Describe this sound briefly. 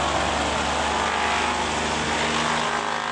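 Cessna 182's piston engine and propeller running at taxi power as the plane rolls close past.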